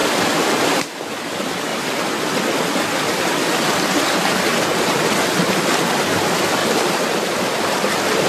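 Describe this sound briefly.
Rushing stream water cascading over limestone boulders, a steady loud rush of white water.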